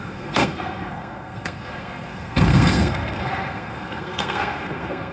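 Ice hockey play: a sharp crack of a stick or puck strike about half a second in, then a heavier bang lasting about half a second, like a puck or player hitting the boards, about two and a half seconds in, with a few fainter clicks after.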